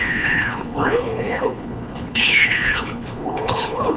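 Black-and-white cat meowing four times in quick succession; the first and third calls are long and fall in pitch, the others shorter and lower.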